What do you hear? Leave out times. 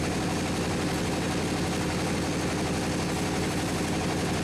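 Band sawmill running and sawing through a teak log: a loud, steady machine drone with a constant hum under a dense hiss of the blade cutting.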